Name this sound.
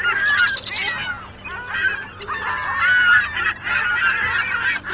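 geese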